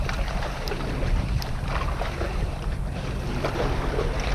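Wind buffeting the microphone as a steady low rumble, with a few faint clicks over it.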